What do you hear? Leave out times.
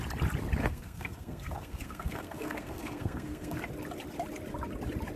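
Water trickling and lapping along the hull of a Windrider 17 trimaran under sail, in small irregular splashes over a low rumble.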